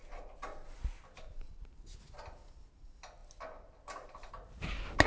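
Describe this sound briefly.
Scattered light metal clicks and clinks of engine-mount bolts and tools being worked into place.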